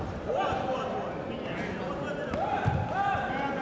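Taekwondo sparring in a hall: long drawn-out shouts from voices twice, over a background of hall chatter, with a few sharp thuds of kicks and feet striking body protectors and the mat.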